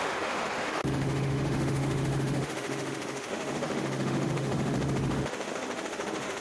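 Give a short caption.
Loud, steady engine drone with a deep hum.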